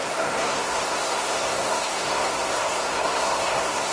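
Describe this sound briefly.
A tractor and its mounted ridge-forming, mulch-film-laying implement for leaf tobacco running steadily: a loud, even mechanical noise with no break.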